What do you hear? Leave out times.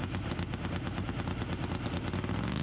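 Modified garden pulling tractor's engine running hard under load while pulling a weighted sled.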